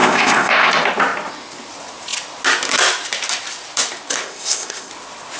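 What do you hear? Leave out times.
A deck of tarot cards being shuffled by hand.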